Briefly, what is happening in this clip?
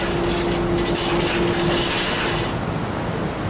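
A boat's engine running with a steady hum as the boat tows trawl nets, over the rush of water in its wake.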